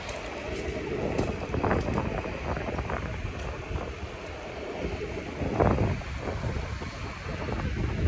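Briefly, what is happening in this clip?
Wind buffeting a phone's microphone while moving along a street: an uneven rumble and hiss that swells and fades, with scattered sharp clicks.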